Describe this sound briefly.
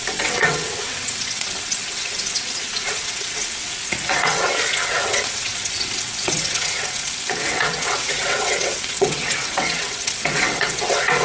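Chopped onion sizzling in oil in a nonstick frying pan while a wooden spoon stirs it, with irregular scrapes and knocks of the spoon against the pan.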